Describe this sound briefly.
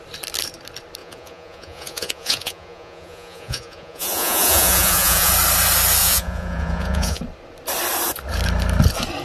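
Iwata Eclipse airbrush spraying paint: a hiss of compressed air and paint from the nozzle over a low steady hum.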